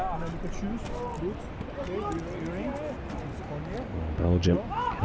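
Players' voices calling and shouting across a grass football pitch, heard at a distance, with a few scattered sharp knocks. A louder shout comes about four seconds in.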